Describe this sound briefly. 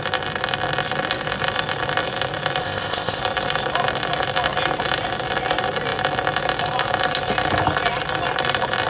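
Tap water pouring steadily into a stainless steel sink and splashing on a plastic cutting board as a conure bathes in the stream.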